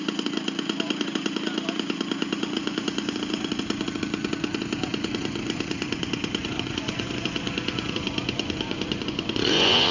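Model airplane's small piston engine running steadily at takeoff power, a fast raspy buzz, as the plane rolls across the grass and lifts off. Near the end a louder tone rises sharply in pitch and then holds steady.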